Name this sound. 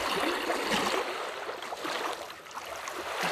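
lake waves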